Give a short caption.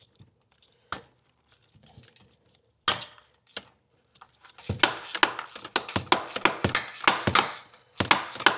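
Hand tools loosening the top bolts of the secondary air switching valves: scattered sharp metal clicks and clinks.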